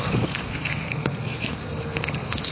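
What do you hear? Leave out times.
Handling noise: scattered light clicks, taps and rustles from a hand-held camera and the shattered pieces of an iPod on gravelly soil.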